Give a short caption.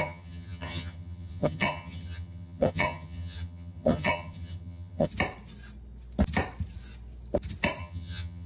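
Kitchen knife cutting peeled potatoes in half on a wooden cutting board.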